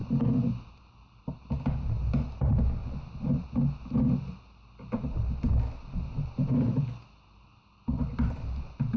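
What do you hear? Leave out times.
A screwdriver turning screws out of a laptop's plastic bottom case.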